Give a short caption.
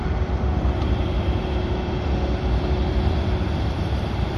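Yanmar ViO55-6A mini excavator's diesel engine running steadily under load as the boom, arm and bucket are worked, with a steady whine over the engine.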